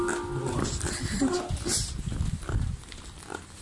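A person's voice making drawn-out, animal-like squealing noises in the first second and a half, followed by a low rumbling noise for about a second.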